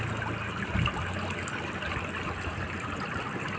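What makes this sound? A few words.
floodwater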